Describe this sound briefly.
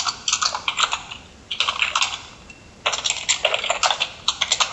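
Typing on a computer keyboard.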